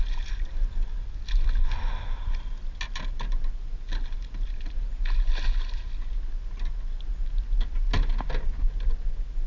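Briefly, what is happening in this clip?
Largemouth bass splashing and thrashing at the surface as it is netted beside a metal boat, with water swishes and several sharp knocks against the boat. A steady low rumble runs underneath.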